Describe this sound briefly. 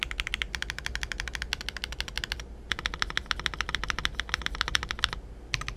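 Mechanical keyboard with Akko V3 Cream Yellow Pro linear switches and a polycarbonate plate (a Monsgeek M3 TKL), typed on quickly in several runs of rapid keystrokes separated by short pauses.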